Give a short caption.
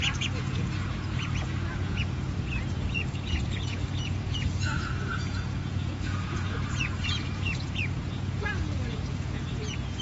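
Ducklings peeping over and over, a scatter of many short, high calls that slide downward in pitch.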